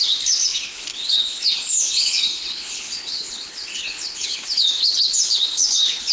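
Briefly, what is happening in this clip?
Many small birds chirping together in a dense chorus of quick, high, overlapping chirps that rise and fall in loudness.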